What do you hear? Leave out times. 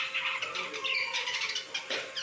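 A colony of budgerigars chattering: many short, overlapping chirps and warbles.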